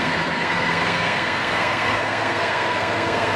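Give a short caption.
Coach bus diesel engine pulling uphill under load as the bus drives past. Its pitch and loudness shift abruptly a few times, over steady road and tyre noise.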